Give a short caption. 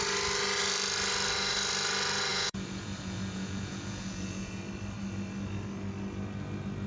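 Refrigeration condensing unit running.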